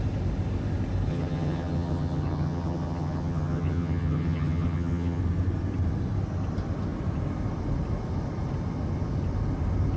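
Steady low rumble of a car driving along a road: engine and tyre noise from the moving vehicle.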